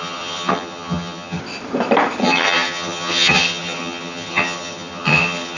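Wooden rolling pin rolling out pie dough on a floured silicone mat: about ten sharp clacks and knocks, a few with a brief ring, with soft rolling noise between them.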